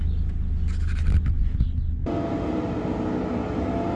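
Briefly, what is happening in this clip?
JCB wheel loader's diesel engine running steadily with a held whine.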